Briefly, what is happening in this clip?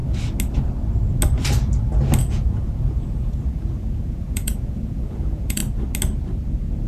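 Computer keyboard typing and clicks: irregular, scattered keystrokes over a low steady background hum.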